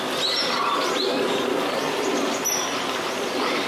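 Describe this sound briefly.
Wild birds calling.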